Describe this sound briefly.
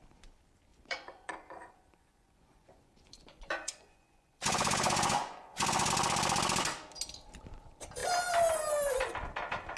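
Shop press at work on a Suzuki TC125 wheel hub while a bearing is pressed in. There are light metal clinks as the hub and press tooling are set up.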